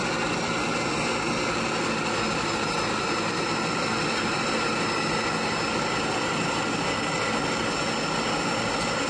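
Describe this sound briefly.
Plastic cracker bag crinkling and rustling as it is crumpled and handled, with scattered clicks.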